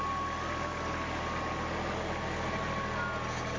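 Engine of the vehicle towing a hayride trailer, running steadily, with a steady high whine over the low engine note.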